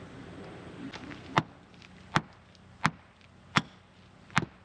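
Five sharp knocks, evenly spaced under a second apart: the CV joint being driven onto the Landcruiser's front axle shaft so that the snap ring, held compressed by a cable tie, pushes past and locks the joint in place.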